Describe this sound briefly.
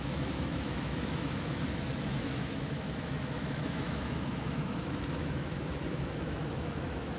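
Steady road and engine noise inside a moving vehicle's cab while driving along an open highway.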